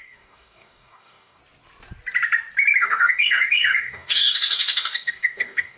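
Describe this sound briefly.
Caged yellow-vented bulbul singing.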